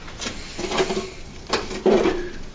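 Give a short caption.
Footsteps and scuffs on a gritty concrete basement floor strewn with debris: a handful of irregular short knocks.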